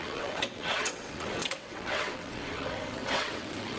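4-blade cashew shelling machine running: a whooshing mechanical cycle that repeats about once every 1.2 seconds, with sharp clicks and a low hum underneath.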